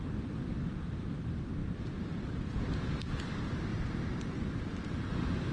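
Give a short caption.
Wind buffeting the microphone: a steady, uneven low rumble.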